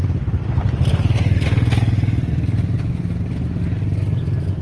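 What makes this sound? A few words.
engine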